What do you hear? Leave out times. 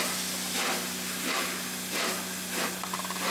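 Peppercorn A1 Pacific steam locomotive 60163 Tornado moving off with its train.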